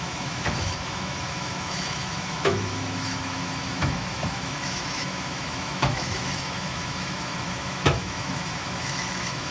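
Amada HA-500 horizontal band saw running with a steady hum, broken by sharp ticks about every two seconds.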